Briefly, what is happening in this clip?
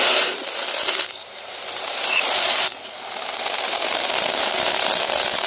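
Masses of small plastic beads rattling and clattering against glass and a hard floor, played in reverse.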